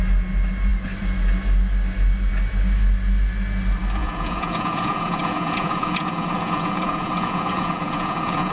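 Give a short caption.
Tractor-towed grain trailer on the move, heard as a rough, uneven low rumble.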